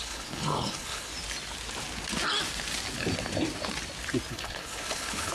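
Wild boars grunting in short, scattered calls, the loudest about two seconds in, among small clicks.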